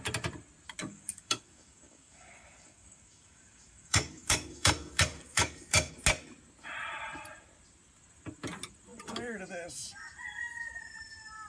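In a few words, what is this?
hammer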